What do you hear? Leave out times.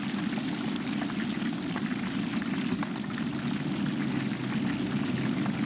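Chicken deep-frying in oil in a large cast-iron cauldron: a steady, dense crackling sizzle, with a steady low rumble underneath.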